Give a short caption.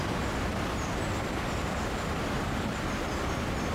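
Outdoor woodland ambience: a steady, even background hiss with faint, high, short bird chirps scattered throughout.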